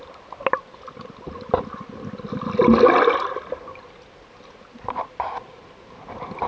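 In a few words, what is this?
water sloshing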